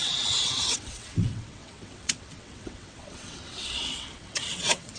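Snap-off craft knife blade drawn along the edge of a card template, scratching through paper in short cutting strokes, with a few small clicks and one soft thump between strokes.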